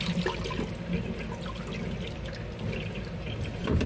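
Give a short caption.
Water running and splashing into a pot of cooked noodles in a stainless steel sink.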